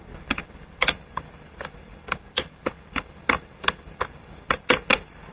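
Buttons on a push-button desk telephone being pressed one after another to dial a number: about fifteen sharp plastic clicks at an uneven pace, with no dial tones heard.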